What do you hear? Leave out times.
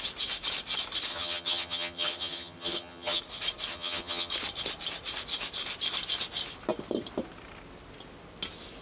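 Fried spiders being stirred and tossed in a metal wok with a sauce.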